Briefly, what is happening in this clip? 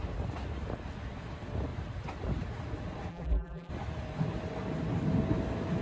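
Moving passenger train heard from an open carriage window: a steady rumble of the wheels on the track with wind noise and a few faint clicks.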